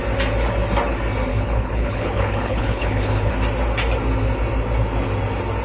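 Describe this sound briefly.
Excavator diesel engine running steadily close by, a low even drone, with a few short sharp knocks scattered through it.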